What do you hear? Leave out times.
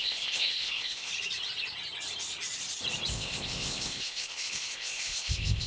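Phone scraping and rubbing against the inside of a wooden budgie nest box, with a couple of dull bumps, over the steady chirping of budgerigars.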